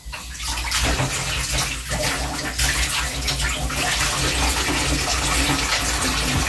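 Kitchen faucet running water into a stainless steel sink, starting about half a second in, with gloved hands working under the stream.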